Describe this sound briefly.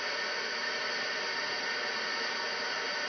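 Steady, loud hiss with faint steady tones beneath, unchanging throughout: noise on an old home-video soundtrack.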